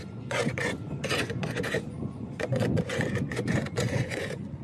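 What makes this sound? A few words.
scraping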